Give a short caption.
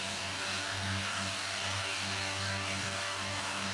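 Small handheld power sander running steadily with a constant hum and sanding hiss as its pad works across a primed fibreglass motorcycle tail section, levelling CA-glue-filled pinholes.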